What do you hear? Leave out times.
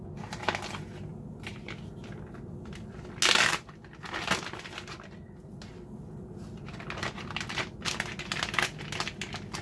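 Plastic zipper freezer bags crinkling and rustling as they are handled, filled with steaks and pressed shut along the zip seal, in irregular bursts.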